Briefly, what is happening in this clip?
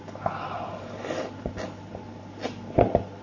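Crunchy potato sticks rattling and clicking in a bowl as fingers dig through them, and crunching as they are eaten.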